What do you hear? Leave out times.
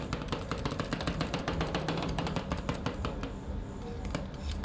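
Metal spatulas chopping and scraping on a steel ice-cream freezing plate: fast, dense clacking of the blade edges against the metal as the freezing mix is chopped and spread.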